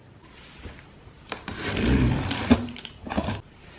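A cardboard parcel being cut open with a small slide-blade box cutter: a loud rasping scrape of tape and cardboard lasting about two seconds, with a sharp click partway through.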